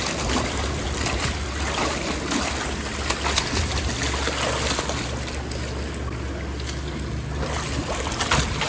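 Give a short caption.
Water splashing and churning as a swimmer swims freestyle, arms stroking and legs kicking.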